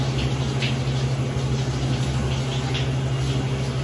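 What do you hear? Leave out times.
Shower running steadily in a small tiled bathroom: a constant hiss of falling water with a steady low hum underneath and scattered faint ticks.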